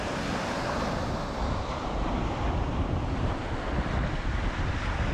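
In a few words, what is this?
ocean waves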